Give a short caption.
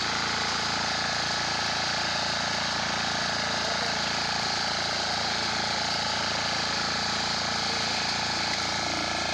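Small engine of a walk-behind power reaper running steadily at constant speed while its cutter bar mows through standing crop.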